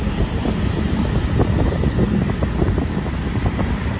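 Steady low rumble of a vehicle riding along a city street: engine and road noise with no sharp events.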